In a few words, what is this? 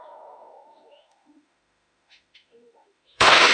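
gunshot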